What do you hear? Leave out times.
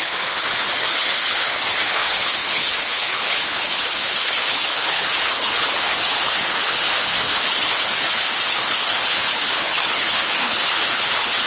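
Waterfall pouring into a plunge pool: a steady, even rushing hiss.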